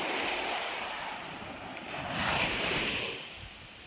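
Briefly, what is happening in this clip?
Small, calm sea waves breaking and washing up a sandy shore, swelling in and falling back.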